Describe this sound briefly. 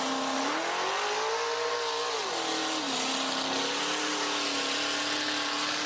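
Mud-bog trucks' engines revving as they plow through a mud pit, the engine note climbing and falling as the throttle is worked, over a steady rush of noise.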